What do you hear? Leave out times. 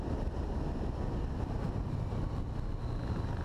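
Honda XRE300's single-cylinder four-stroke engine running steadily under way, heard from on board with wind noise over the microphone.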